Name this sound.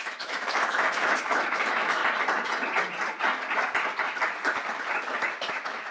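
audience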